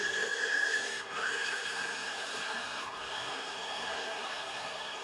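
REX robotic exoskeleton's electric leg motors whining as they raise the wearer from sitting to standing. The whine runs in three stretches, dipping in pitch about half a second in and again about two and a half seconds in, and stops abruptly near the end.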